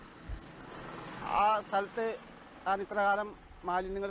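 A man's voice speaking a few short phrases, over a steady rushing background noise during about the first second and a half.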